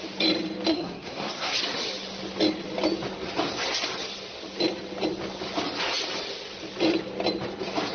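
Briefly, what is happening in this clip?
Microwave popcorn packing machine running in a steady cycle.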